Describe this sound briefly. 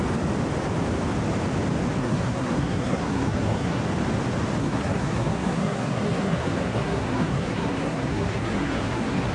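Box Canyon Falls pouring through a narrow rock slot: a loud, steady rush of falling water.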